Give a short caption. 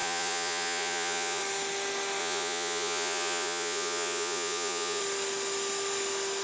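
Wood router running with a steady high whine as it copy-carves a wooden hammer handle on a metal lathe.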